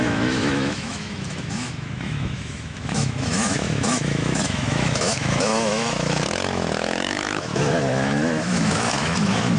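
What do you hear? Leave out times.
Enduro dirt bikes racing past close by, one after another, engines revving with pitch rising and falling as riders open and close the throttle over rough ground.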